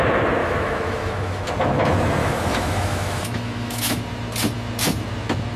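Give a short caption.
Factory machinery and tool sounds.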